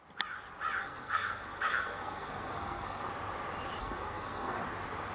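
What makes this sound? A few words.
crow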